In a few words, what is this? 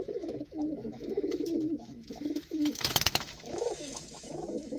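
pigeon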